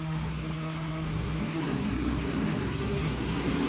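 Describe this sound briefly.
Heavy truck engine running steadily, the water tanker working along the verge, with a rushing noise swelling and fading several times.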